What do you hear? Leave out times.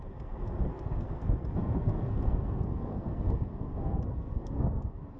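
Wind rushing over the microphone of a rider's camera on a moving mountain bike, a loud, gusting low rumble mixed with tyre noise on the paved road.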